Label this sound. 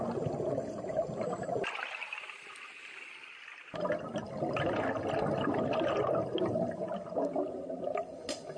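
scuba bubbles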